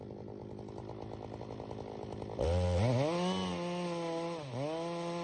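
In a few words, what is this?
chainsaw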